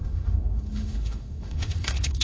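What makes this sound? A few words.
hose clamp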